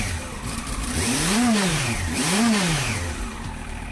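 Yamaha FZS1000 Fazer's inline-four engine heard through a Scorpion slip-on silencer with its baffle fitted, idling and blipped on the throttle. A rev drops back at the start, then two quick blips about a second apart rise and fall around the middle before it settles to idle.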